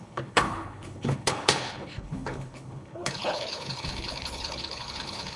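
A few sharp plastic clicks and knocks as a snap-lock lid is pressed onto a plastic food container. Then, about three seconds in, the motor of a small electric stand mixer starts and runs with a steady whir.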